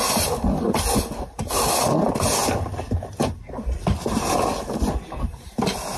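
Push broom sweeping a concrete floor: repeated scraping strokes about once a second, with a few sharp knocks in between.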